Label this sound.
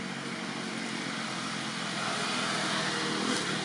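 vehicle engine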